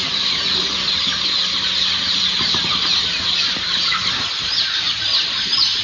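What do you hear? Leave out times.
Many newly hatched chicks peeping continuously in a dense, high-pitched chorus.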